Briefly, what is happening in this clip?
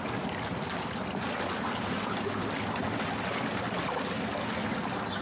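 Harbour ambience: a steady wash of water and wind noise.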